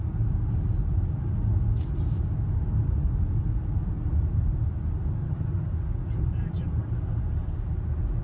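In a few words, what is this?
car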